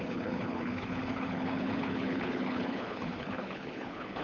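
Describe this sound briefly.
OO gauge model Class 35 Hymek diesel locomotive running with its freight train: an electric motor hum with wheels clicking over the rail joints.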